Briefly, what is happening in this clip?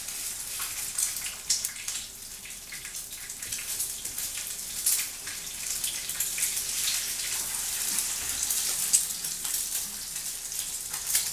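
Eggs frying in a skillet.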